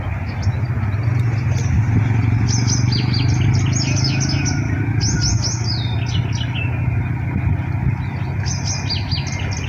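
Small birds chirping and trilling in quick runs of high notes, with a brief lull about two-thirds of the way through, over a steady low hum.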